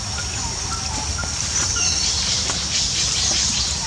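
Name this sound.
insects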